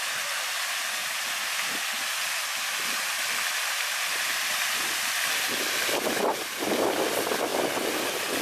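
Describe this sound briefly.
Fountain water jetting and splashing down into its basin: a steady hiss that grows gradually louder as the fountain is approached.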